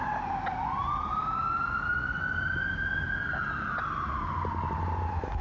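Fire truck siren on a slow wail: the pitch falls, then climbs for about two and a half seconds, falls again for about as long, and starts climbing once more near the end, heard from well down the street.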